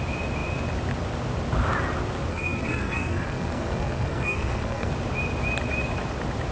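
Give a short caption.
Pine siskins pecking seed in a plastic feeder tray close to the microphone.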